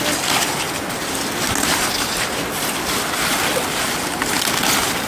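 Leafy greens being picked by hand: a few short, sharp snaps and rustles as leaves and stems are broken off, two of them close together near the end, over a steady faint hiss.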